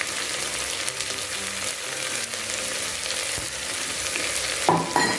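Sliced onions sizzling steadily in hot coconut oil in a pressure cooker, just added and starting to sauté. Two sharp clinks come about four and a half seconds in.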